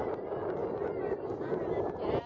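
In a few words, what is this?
shouting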